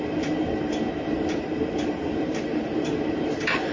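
Soft clicks from a tobacco pipe being puffed, over a steady low room hum, with one louder puff near the end.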